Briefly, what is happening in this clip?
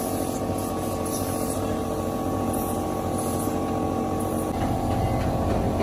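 Gravity-feed paint spray gun hissing in short bursts as paint is sprayed onto a truck cab, over a steady hum.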